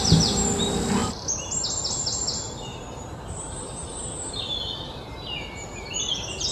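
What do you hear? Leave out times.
Forest ambience of repeated trilling bird calls over a steady high whine.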